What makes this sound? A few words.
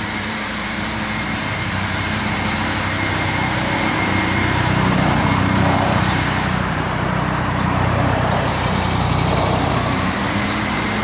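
motorcycle engine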